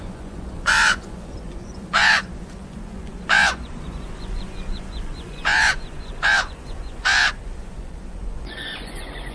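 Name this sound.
crow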